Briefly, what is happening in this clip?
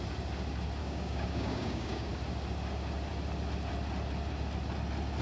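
Sonalika DI-47 RX tractor's 3200 cc engine driving a Dashmesh paddy thresher under steady load.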